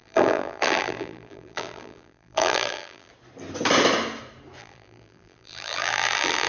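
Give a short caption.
Several sharp knocks as wooden boards are handled and set down on a metal assembly table.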